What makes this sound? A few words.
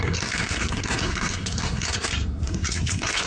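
slime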